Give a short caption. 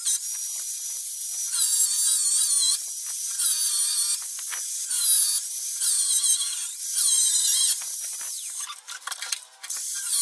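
Angle grinder with an abrasive disc cutting into a clamped steel plate.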